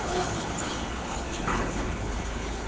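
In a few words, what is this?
boat whistle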